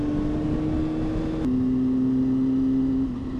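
A 2003 Honda CB600F Hornet's inline-four engine with a Mivv X-cone exhaust pulls under load with its pitch slowly rising. Just under one and a half seconds in, an upshift drops the pitch to a steady lower note. A little after two and a half seconds in, the throttle eases and the engine goes quieter.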